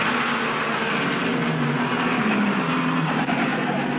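Racing car engines running at high revs, the engine note shifting up and down in pitch as the cars pass, over a hissy old newsreel soundtrack.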